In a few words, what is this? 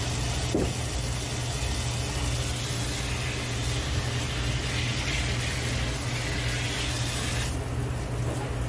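running water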